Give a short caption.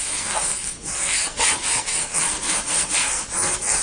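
Cloth rag wiping a thinned linseed-oil finish onto a burr elm tabletop, a soft rubbing hiss.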